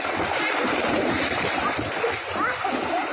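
Constant splashing of floodwater as people wade and run through it, with faint voices calling over it.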